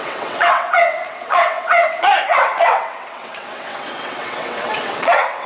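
Dog "singing": a quick run of about seven short, high yipping calls, some sliding in pitch, then two more near the end.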